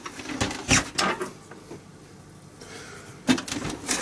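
Hands and a screwdriver clicking and knocking against the plastic casing of an Epson EcoTank inkjet printer: a few sharp clicks in the first second or so, a quieter stretch, then another knock near the end.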